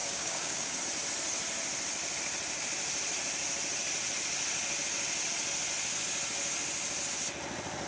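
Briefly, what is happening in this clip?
Table-mounted circular sawmill blade ripping gempol wood into boards: a steady machine drone under the high, rushing sound of the blade in the cut.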